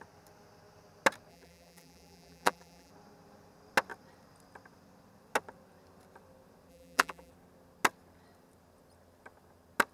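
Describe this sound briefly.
A Ka-Bar Parangatang parang chopping into old treated-lumber railing slats.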